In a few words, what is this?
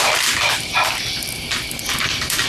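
food packaging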